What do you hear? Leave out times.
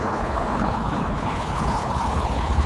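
Steady road traffic noise: a continuous low rumble under an even hiss.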